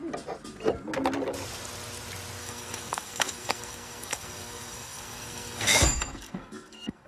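Steady rain-like hiss with many scattered small ticks and drips, ended by a loud thud about five and a half seconds in; a few clinks from handling cans come before the hiss.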